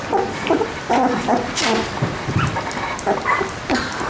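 Three-week-old border collie puppies making short, irregular whimpers and grunts, mixed with small clicks and rustles as they mouth a plush toy on the blanket.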